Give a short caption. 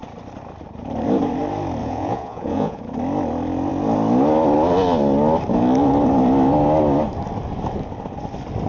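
Enduro dirt bike engine revving up and down as the rider works the throttle over rough ground.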